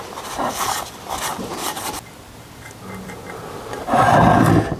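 A cloth rag rubbing and wiping an aluminium engine casing in irregular strokes, with louder rubbing and handling noise about four seconds in.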